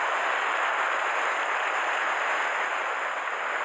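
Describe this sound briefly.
Mountain stream rushing over rocks and small cascades.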